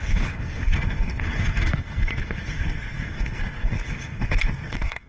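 Horse cantering on grass: dull, irregular hoofbeats with a steady rumble of wind on a helmet-mounted camera's microphone.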